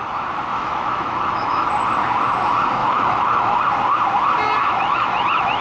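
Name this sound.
siren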